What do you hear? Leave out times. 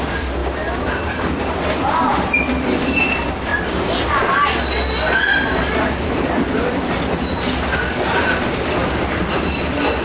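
Electric trolley car running along its track, heard from inside the car: a steady rolling rumble and low hum, with a few brief high-pitched wheel squeals.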